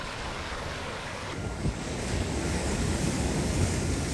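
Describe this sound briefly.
Floodwater rushing over rocks down a storm channel, a steady rushing noise.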